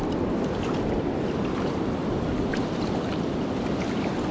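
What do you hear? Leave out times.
Steady low rush of river current mixed with wind on the microphone.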